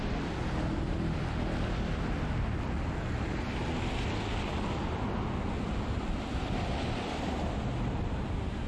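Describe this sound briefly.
Rainy city street noise: a steady wash of rain and traffic on wet road, with a hiss that swells and fades several times as vehicles pass, over a low rumble of wind on the microphone.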